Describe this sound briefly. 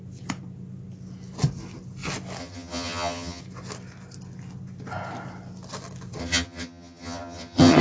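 Blue painter's tape being pulled off the roll and torn, with rustles and small clicks as it is pressed onto a popsicle stick and silicone mold.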